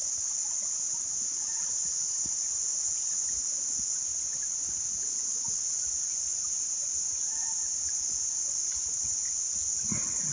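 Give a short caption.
Steady high-pitched chorus of insects trilling without a break.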